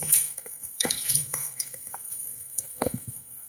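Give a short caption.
Toy tornado machine's fan motor switched off, leaving a few light clicks and taps from handling the plastic machine.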